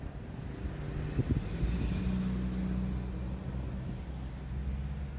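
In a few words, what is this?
car engine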